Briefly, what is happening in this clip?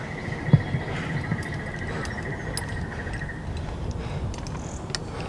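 Outdoor chorus of trilling calls.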